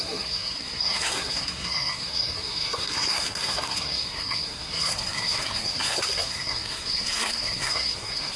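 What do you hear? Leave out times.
Frogs croaking in short, repeated calls over a steady, high-pitched pulsing trill, with scattered soft clicks and a low, even rush in the background.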